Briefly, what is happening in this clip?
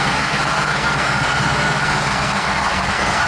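A few faint clicks.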